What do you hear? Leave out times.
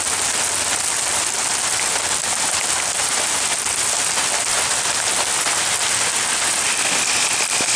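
Heavy rain falling steadily, a continuous even hiss of rain on wet grass and ground.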